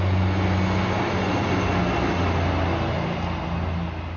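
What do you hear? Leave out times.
Class 158 diesel multiple unit passing.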